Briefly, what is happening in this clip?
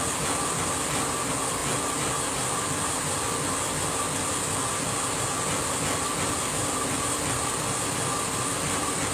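Laser engraver running mid-engraving: a steady, unbroken rush of air from its air assist and exhaust blower, with a constant machine hum.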